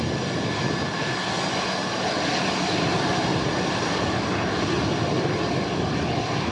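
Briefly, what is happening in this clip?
Bombardier CRJ-200ER regional jet's two rear-mounted General Electric CF34 turbofans running at taxi power as it taxis and turns.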